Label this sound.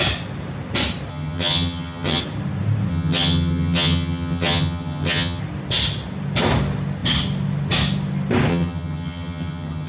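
screwdriver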